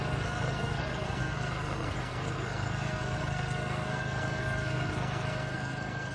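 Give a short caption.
Engine of a heavy road-building machine running steadily.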